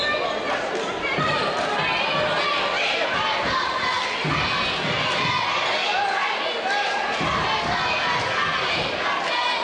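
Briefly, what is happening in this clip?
A basketball being dribbled and bounced on a hardwood gym floor during game play, with a steady background of crowd voices in the gymnasium.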